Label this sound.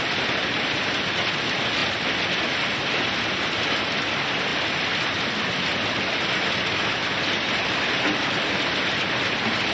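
pebbles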